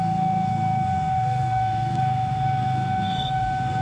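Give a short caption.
Railway level crossing warning alarm sounding one steady, unbroken high tone, the signal that a train is coming and the crossing is closing. Under it is the low rumble of motorbike and car engines at the crossing.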